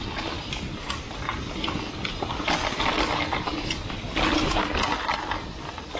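Mountain bike riding down a loose dirt trail, heard from the bike: a steady rumble of tyres on dirt and wind on the microphone, with the chain and frame rattling in irregular sharp clicks and knocks over bumps.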